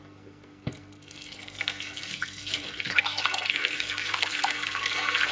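A stream of water pouring into a pot over a whole raw chicken, filling it for boiling. A click about half a second in, then the splashing hiss grows louder and cuts off near the end.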